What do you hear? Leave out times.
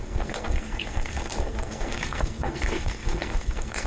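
Close-miked chewing of mouthfuls of mac and cheese mixed with Flamin' Hot Cheetos, with a few sharper clicks of a spoon scooping from a glass bowl.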